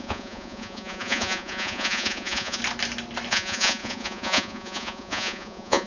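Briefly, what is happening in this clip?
Scissors snipping open a plastic spaghetti packet, with the wrapper crinkling as it is handled: a run of irregular sharp clicks and rustles over a steady low hum.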